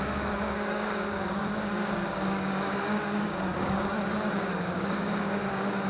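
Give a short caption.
Freex Skyview quadcopter's motors and propellers in flight, heard close up through the onboard camera: a steady buzzing hum whose pitch wavers slightly as the motors adjust speed.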